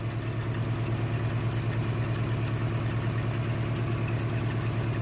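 Old Nissan pickup's engine idling steadily at operating temperature, with an even, fast pulse.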